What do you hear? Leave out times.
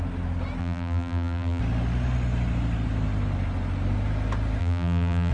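Off-road trial buggy's engine pulling at low revs under load as the buggy climbs a steep dirt bank. The pitch rises gradually.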